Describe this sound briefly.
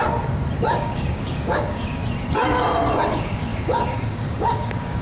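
Dogs barking.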